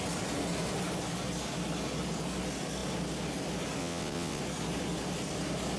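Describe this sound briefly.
A 383 cubic-inch small-block Chevrolet V8 stroker on an engine dyno, running steadily at one speed with no revving.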